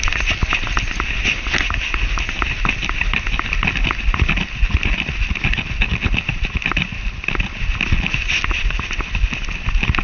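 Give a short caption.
Handling noise from an action camera strapped to a moving Border Collie's harness.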